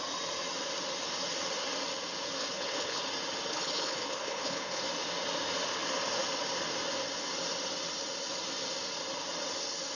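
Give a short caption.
Kingtech model jet turbine of an RC jet running loud.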